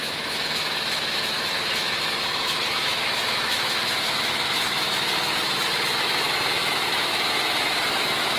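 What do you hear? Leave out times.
Diesel engines of a slow-moving multi-axle heavy-haul trailer rig running steadily, including a small engine-driven unit on the trailer deck close by.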